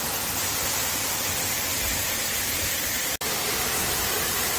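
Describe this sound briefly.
Waterfall pouring onto rocks: a loud, steady rush of falling and splashing water.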